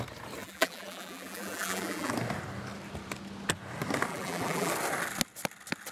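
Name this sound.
skateboard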